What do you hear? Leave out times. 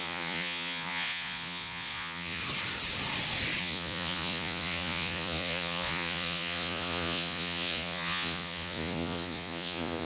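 Eurofighter Typhoon's twin EJ200 jet engines running: a steady high whine over a wide, even rush of noise.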